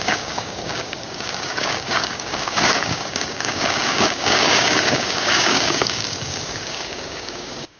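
Gloved hands crunching and scraping through charcoal and ash, with crinkling of the turkey's wrapping as it is dug out of the coals. The sound cuts off suddenly about seven and a half seconds in.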